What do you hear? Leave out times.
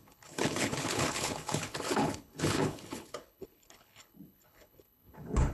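Kitchen items being handled and put away: short spells of knocking and rustling.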